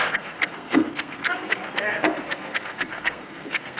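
Footsteps crunching on packed snow: short, sharp, irregular clicks several a second, with faint indistinct voices near the middle.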